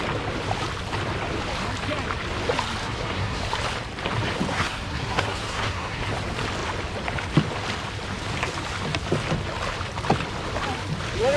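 Dragon boat paddles stroking through the water as the boat glides, under a steady rush of wind on the microphone. A voice calls out near the end.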